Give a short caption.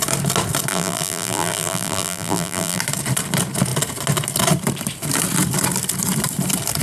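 Two Mongolian gerbils gnawing the edge of a cardboard sheet: rapid, irregular nibbling clicks and small tearing crackles.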